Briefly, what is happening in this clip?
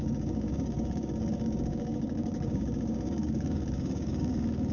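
Three-wheeler ATV's engine running steadily under way, with tyre noise from the gravel track mixed in.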